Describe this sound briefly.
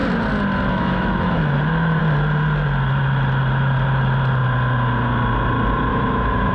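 A speedcar's engine running loud and continuous on board, over a rush of noise.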